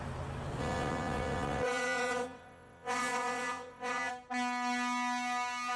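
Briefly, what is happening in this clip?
Steady heavy-vehicle engine and road noise.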